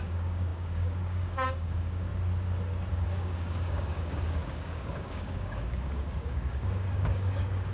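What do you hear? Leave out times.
Heavy diesel trucks and earthmoving machinery running with a constant low engine hum.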